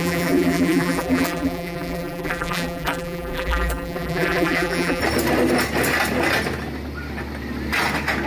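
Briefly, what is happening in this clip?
SANY mini excavator's diesel engine running steadily while the machine digs up the road, with repeated metallic clanks and knocks from the bucket and tracks working on broken asphalt and stones.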